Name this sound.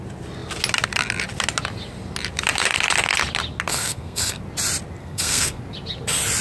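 aerosol spray can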